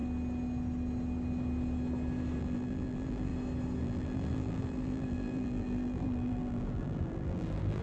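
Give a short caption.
Dennis Trident double-decker bus running, heard from inside on the upper deck.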